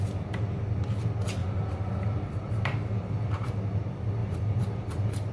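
Stone pestle grinding coarse coriander in a stone mortar: scattered scrapes of stone on stone with a few sharp clicks, over a steady low hum.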